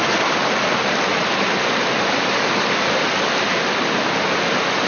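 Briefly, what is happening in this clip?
Hot spring water running.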